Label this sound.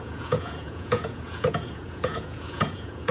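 knife sharpener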